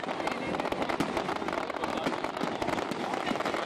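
Fireworks display going off in a dense, unbroken run of crackles and pops, with many overlapping shots.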